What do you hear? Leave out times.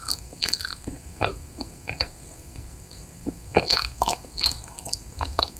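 Chewing and crunching of water-soaked pieces of blue Uzbek edible clay: sharp, irregular crunches and mouth clicks with short pauses between bites.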